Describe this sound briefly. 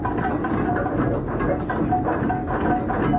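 Ship's anchor chain paying out over the windlass gypsy and down the chain pipe as the anchor is dropped: a loud, steady metallic rattling clatter of many rapid clanks that goes on without a break.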